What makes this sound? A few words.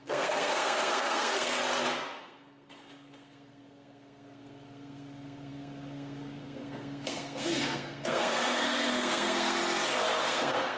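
drill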